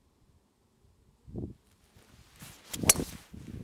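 Golf driver swung and striking a teed ball at about 100 mph clubhead speed: a brief rising whoosh, then a sharp crack of impact about three seconds in. A low thud comes about one and a half seconds in.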